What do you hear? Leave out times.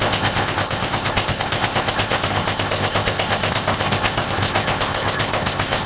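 Vintage tractor engine running at full throttle under the heavy load of a tractor pull, its exhaust a loud, rapid, staccato beat.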